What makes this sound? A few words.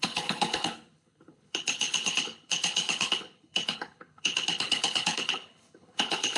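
chisel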